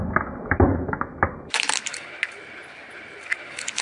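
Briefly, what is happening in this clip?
Hollow plastic skull and jack-o'-lantern toys cracking and crunching under a car tyre.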